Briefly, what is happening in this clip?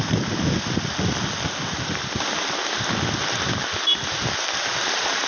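Heavy monsoon rain pouring down onto a wet road, a steady hiss, with passing traffic: tyres swishing through standing water and vehicle engines.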